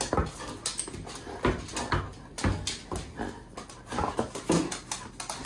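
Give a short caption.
Excited golden retriever whimpering a few times, with sharp knocks and scrabbling as she moves about on a hardwood floor.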